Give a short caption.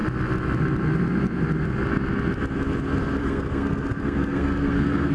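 Honda CG 150 Fan's single-cylinder four-stroke engine pulling away.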